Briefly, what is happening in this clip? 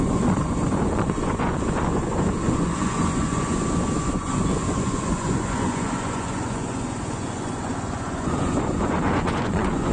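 Strong wind buffeting the microphone on a moving motorcycle, over the bike's engine and road noise.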